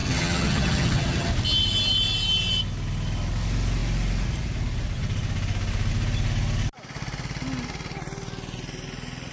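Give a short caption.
Three-wheeler auto-rickshaw engine running steadily as it is ridden through town traffic, heard from inside the cab.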